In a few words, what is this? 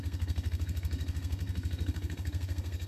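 engine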